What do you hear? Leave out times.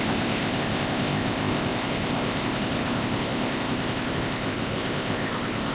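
Steady rushing of a stream flowing, an even wash of water noise that does not change.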